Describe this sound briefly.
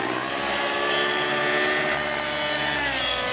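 Aeolus 50 nitro RC helicopter in flight: its glow engine and rotor whine rise and fall in pitch again and again as it is thrown through aerobatic manoeuvres.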